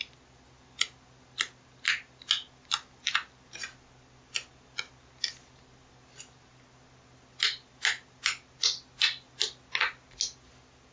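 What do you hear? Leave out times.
Heart-stamp marker pressed repeatedly onto clear slime.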